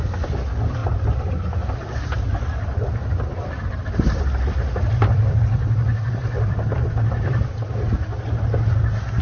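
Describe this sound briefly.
Small open fishing boat under way on a choppy sea: a low, steady drone of the boat's motor, with wind on the microphone and water splashing against the hull, and scattered short knocks.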